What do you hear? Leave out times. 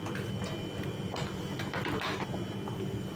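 Thick Schezwan chilli sauce simmering in a pan: very quiet, with a few sharp pops and ticks from bubbles bursting at the surface.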